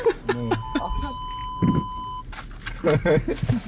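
An Audi's collision-avoidance warning sounds a steady beep tone for about two seconds, then cuts off.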